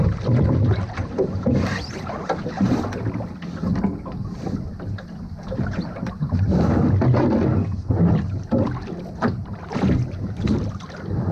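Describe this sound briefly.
Woods Bee rowing boat being rowed on the open sea: wooden oars splashing and knocking irregularly in the water and rowlocks, with the sea washing past the hull. Wind rumbles on the microphone throughout.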